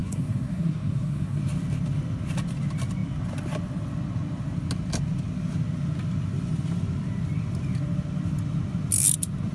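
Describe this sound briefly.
Light metallic clicks and ticks of a small phosphor-bronze cloisonné bookmark clip being handled and fitted on its paper backing card.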